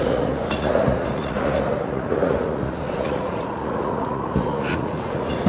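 Steady wind and water noise around an open boat, with a few light knocks and taps, two low thumps coming near the end.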